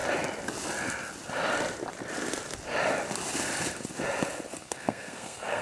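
Footsteps pushing through snowy brush in a steady walking rhythm, with branches swishing against clothing and the odd twig snapping.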